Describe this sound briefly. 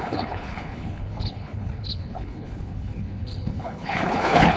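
Small waves lapping on a lake shore.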